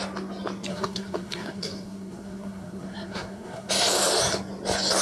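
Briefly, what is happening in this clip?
Close-up chewing with small wet mouth clicks.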